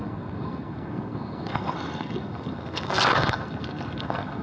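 Sea water sloshing and lapping right at the microphone of a camera held at the water surface, with one loud, brief splash about three seconds in.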